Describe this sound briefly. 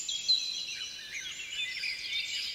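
Several songbirds singing at once, a dense chorus of overlapping warbling phrases with no break, over a faint steady hiss.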